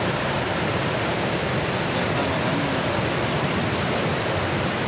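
A river in flash flood rushing past: a steady, unbroken wash of water noise from the swollen, muddy torrent.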